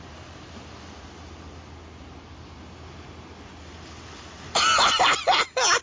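Steady beach wind and surf noise on the microphone. About four and a half seconds in comes a sudden loud human cry with a wavering pitch, lasting just over a second.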